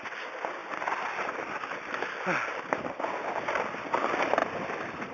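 Sled sliding down a snowy hill: a steady, crackling scrape of snow under the sled, with many small ticks and clicks.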